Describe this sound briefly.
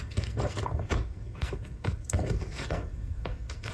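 Pages of a paperback manga volume being flipped and riffled by hand, a run of irregular papery rustles.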